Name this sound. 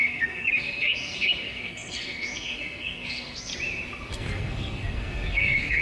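bird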